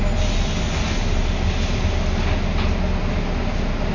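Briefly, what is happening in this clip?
Volvo B9TL double-decker bus running at a steady speed, heard inside the passenger cabin. The engine and road noise make a continuous low drone.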